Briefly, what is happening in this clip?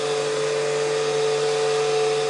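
Parkside PAEXS 20-Li B2 20 V cordless random orbital sander running steadily at constant speed, its pad sanding a wall, with a vacuum cleaner running on its dust-extraction port. The result is a loud, even hum that does not change.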